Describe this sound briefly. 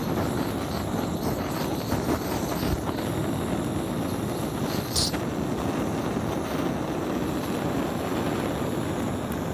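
Hand-held gas blowtorch burning steadily, its flame charring a wooden hammer handle (shou-sugi-ban).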